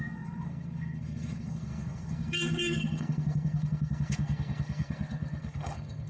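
A motor vehicle engine running steadily with a fast low pulse, while a vehicle horn beeps twice in quick succession about two and a half seconds in.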